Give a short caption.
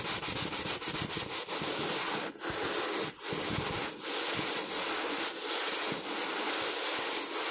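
Fingers scratching and rubbing the surface of a printed fabric pillow in fast, repeated strokes.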